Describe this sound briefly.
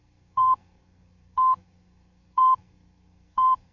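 Countdown leader beeps on a videotape: a short blip.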